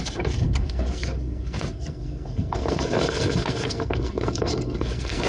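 Paper sheets rustling and crinkling as they are lifted and turned over by hand, in irregular soft scrapes and flutters.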